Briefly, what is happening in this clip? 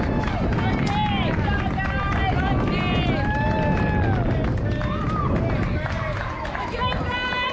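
Babble of many children's voices calling out at once in short, high-pitched calls that overlap throughout, over a low rumble.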